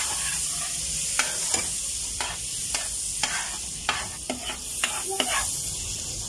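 Melted butter sizzling in a metal wok while a metal ladle stirs it: a steady high sizzle with irregular scrapes and clinks of the ladle against the pan, most frequent around the middle.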